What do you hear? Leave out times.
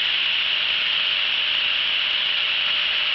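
Power sander running with a purpleheart wood handle held against its spinning sanding disc, a steady abrasive rasping of wood being sanded to shape, over a faint constant motor whine.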